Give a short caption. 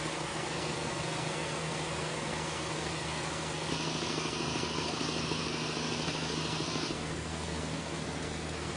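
Sawmill band saw running as it saws a trembesi (rain tree) log lengthwise into a slab: a loud, steady mechanical drone with hiss, its tone shifting abruptly a few times.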